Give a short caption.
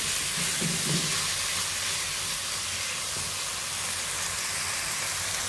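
Beef serundeng frying in a pan: a steady sizzle as the last of the liquid cooks off and the oil comes out, with a wooden spatula stirring and now and then scraping against the pan.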